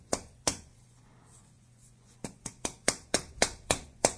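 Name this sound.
shotgun shell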